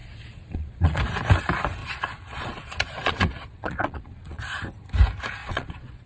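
Soft, irregular paper rustling and crinkling as hands handle a handmade paper journal and its pages, starting about half a second in, with small taps and scrapes among them.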